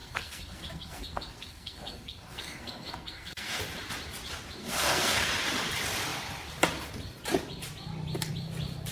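Shovels working a dry sand-and-cement mix, with a long scrape about four and a half seconds in and two sharp clinks of a steel blade soon after. Small birds chirp repeatedly throughout.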